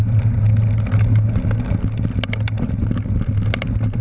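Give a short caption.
Cyclocross bike ridden fast over bumpy grass and dirt, picked up by a handlebar-mounted GoPro: a loud, steady low rumble of wind and tyres, with sharp clicks and rattles from the bike over bumps.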